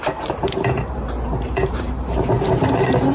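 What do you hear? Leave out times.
A Pomeranian eating dry kibble from a clear plastic bowl: irregular crunching, with kibble clicking and clattering against the plastic.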